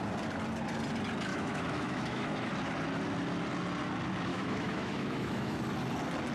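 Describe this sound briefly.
Several V8 race car engines running together at speed in a steady, dense drone, with overlapping engine notes that rise and fall slightly as cars circle.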